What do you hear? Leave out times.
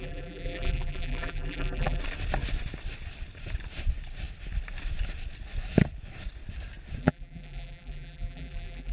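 Mountain bike riding fast over a leaf-covered dirt trail.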